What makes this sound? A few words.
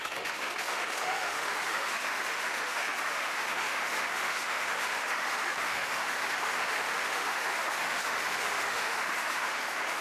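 applause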